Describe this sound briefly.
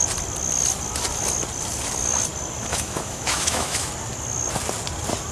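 Footsteps crunching through leaf litter on a forest floor.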